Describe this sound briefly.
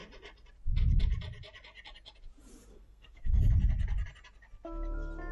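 Felt-tip marker scribbling on paper in quick back-and-forth hatching strokes, coming in four short spells, each starting with a soft low thump.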